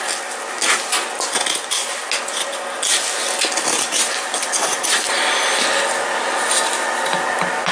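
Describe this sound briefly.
Steel knife blade scraping and shaving a block of wood by hand: a run of irregular short scrapes and clicks over a steady faint hum.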